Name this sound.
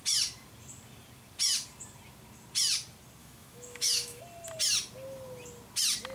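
bird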